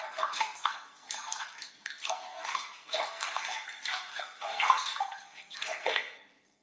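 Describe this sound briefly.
Water being played with by hand, splashing and gurgling in irregular bursts.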